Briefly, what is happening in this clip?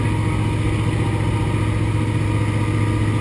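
Antonov An-2 biplane's nine-cylinder radial engine running steadily in flight, heard from inside the cabin as a constant low drone.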